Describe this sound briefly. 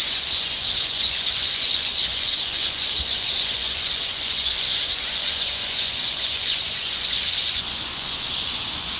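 Outdoor ambience dominated by a steady high-pitched buzzing drone.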